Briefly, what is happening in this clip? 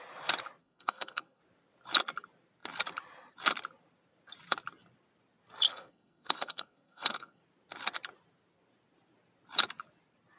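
Hard plastic clicking and clacking from a small Mighty Thor Happy Meal figure as its action feature, the hammer arm, is worked over and over. The clicks are sharp and come singly or in quick little runs.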